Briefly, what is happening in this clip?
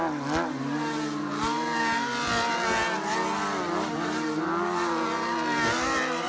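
Several sport motorcycle engines revving hard and held at high revs, their pitch wavering up and down.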